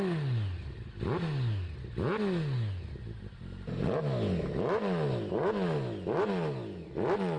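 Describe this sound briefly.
Campagna T-Rex 14R's Kawasaki ZX-14R inline-four blipped at standstill through Jardine RT5 slip-on mufflers.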